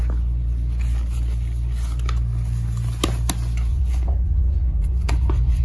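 Plastic packaging bags crinkling in a few short crackles and clicks as they are handled, two sharper pairs about three and five seconds in, over a steady low hum.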